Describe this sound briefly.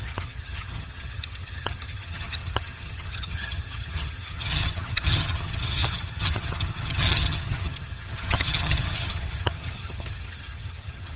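Mountain bike ridden over a dry dirt trail.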